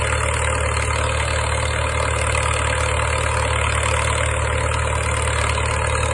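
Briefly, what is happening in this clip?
Fordson E27N Major tractor engine running steadily under load as it pulls a trailed plough through the soil. The engine note stays even, without revving up or down.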